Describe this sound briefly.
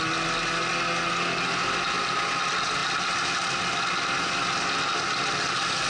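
Snowmobile engine running steadily under way, its pitch dipping and rising slightly a few times, over a constant rushing hiss from the ride.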